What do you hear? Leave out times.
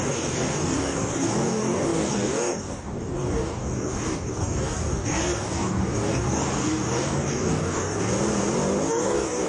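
Dirt Super Late Model race car's V8 engine heard from inside the cockpit, running hard at racing speed, its pitch rising and falling as the driver gets on and off the throttle through the turns.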